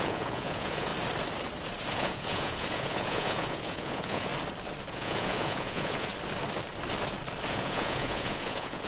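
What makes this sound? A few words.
rain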